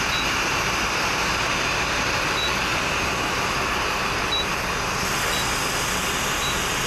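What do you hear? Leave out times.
Steady loud hissing in the cab of an ALS coach.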